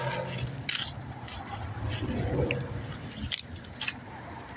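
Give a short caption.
Handling noise from a phone being moved about in the hand: rubbing and scattered sharp knocks and clatters.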